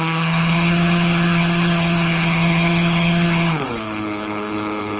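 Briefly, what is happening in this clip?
Nitro glow engine of a Seagull Boomerang V2 RC trainer plane idling.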